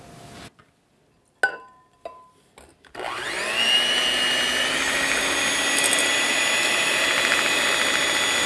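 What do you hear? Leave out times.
Electric hand mixer with twin wire beaters whipping warmed whole eggs and sugar in a glass bowl.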